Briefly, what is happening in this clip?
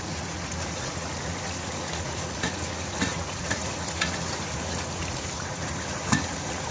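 Diced gourd curry simmering and sizzling in a pot, stirred with a spoon that scrapes and knocks sharply against the pot several times, over a steady low hum.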